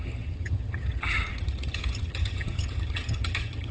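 Footsteps crunching through snow at a walking pace, a couple of steps a second, each footfall with a low thump.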